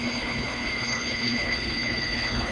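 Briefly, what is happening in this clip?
Static hiss from a National NC-173 valve communications receiver tuned to the 20-metre PSK31 frequency, with a few thin whistling tones slowly sliding down in pitch: received signals drifting as the old set's tuning and BFO wander.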